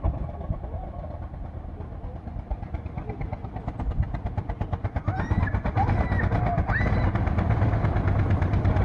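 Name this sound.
tractor engine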